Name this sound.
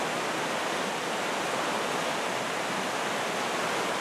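waterfall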